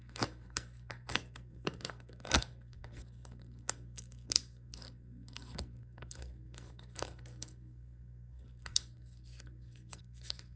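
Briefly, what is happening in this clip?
Plastic film wrapper of a packaged onigiri (rice ball) being torn open along its strip and peeled off by hand.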